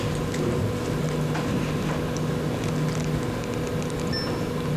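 Room tone: a steady low electrical or mechanical hum, with a few faint clicks and small handling noises.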